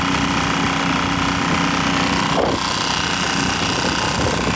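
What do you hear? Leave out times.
A motor vehicle engine running steadily.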